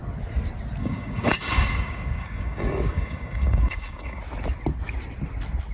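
A golf driver striking a ball off the tee: one sharp crack with a brief metallic ring, a little under one and a half seconds in.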